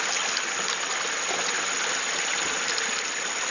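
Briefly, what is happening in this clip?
Water splashing and sloshing as a cassava root is scrubbed and rinsed by hand to wash off the soil, with a few sharper splashes, over a steady rush of flowing water.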